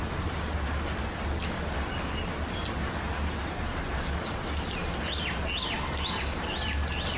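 A bird calling a quick run of about six short chirps, starting about five seconds in, over a steady low background hum and hiss.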